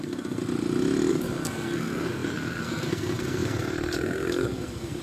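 Motorcycle engine running at road speed, heard from on the moving bike, with a dense low rumble. The engine note rises briefly about a second in, and a higher steady whine sounds from about one and a half to four and a half seconds in.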